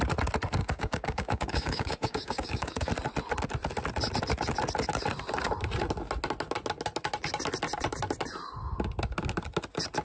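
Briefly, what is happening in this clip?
Fingers crinkling and tapping the clear plastic blister packaging of a pencil-and-sharpener pack: a dense run of small crackles and clicks, broken by a few short pauses.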